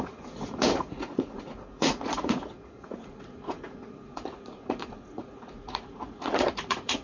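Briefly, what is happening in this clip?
Small glitter jars and containers clicking and knocking against each other as they are rummaged through, picked up and set down. The clicks are sharp and irregular.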